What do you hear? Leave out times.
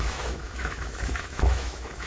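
Hands squeezing and kneading a crumbly fishing-bait mash of mashed ripe banana in a plastic bowl.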